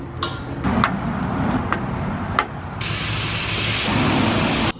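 A few sharp clicks as the propane tank valve and gas grill are handled. About three seconds in, a loud, steady hiss of chicken breasts sizzling on the grill's grates, which cuts off suddenly near the end.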